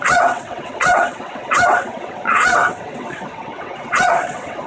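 A dog barking, six sharp barks at an even pace, with a longer pause a little past halfway.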